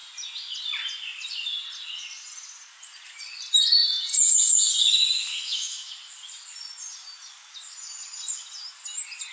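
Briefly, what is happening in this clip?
Small birds singing: a chorus of chirps, trills and short whistles, all high-pitched with no low sound at all. It comes in louder bursts with quieter stretches between.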